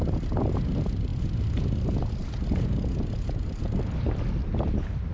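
Strong storm wind buffeting the microphone in a steady low rumble, with faint splashing of rough sea around a kayak.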